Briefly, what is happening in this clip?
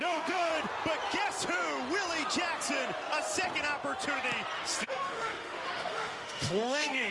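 Basketball game sound on an indoor hardwood court: the ball dribbling with repeated sharp bounces and short sneaker squeaks, over crowd voices and shouts.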